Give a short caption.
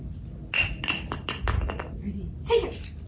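A thrown retrieve dumbbell landing on brick pavers and bouncing.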